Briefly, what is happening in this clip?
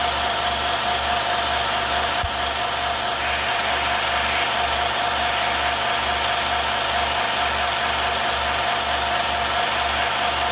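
Film projector running steadily, a mechanical whir with a constant hum and a fast low pulsing from the film drive.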